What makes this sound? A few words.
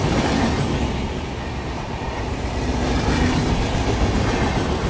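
passenger train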